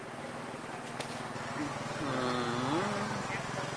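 A person's wordless voice, a drawn-out sound that dips and then rises in pitch for about a second, just past the middle, over a steady low hum, with a single sharp click about a second in.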